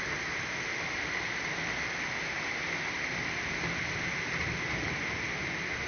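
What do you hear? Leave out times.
Heavy rain pouring steadily during a thunderstorm, an even, unbroken hiss.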